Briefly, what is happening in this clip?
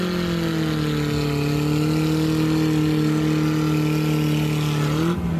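Off-road buggy engine held at steady high revs as the buggy claws up a mud bank out of a water-filled pit, its wheels spinning.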